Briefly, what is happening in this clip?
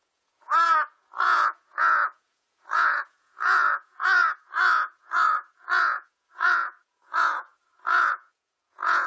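Large-billed crow cawing.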